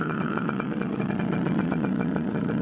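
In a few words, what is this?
motorcycle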